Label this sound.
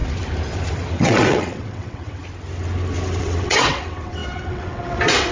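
metal clank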